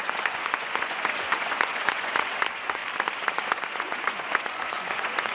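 Audience applauding: many people clapping steadily and densely throughout.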